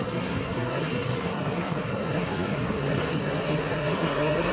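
Low-flying crop-duster airplane approaching, its engine and propeller drone growing louder toward the end, over the steady rumble of a freight train rolling past.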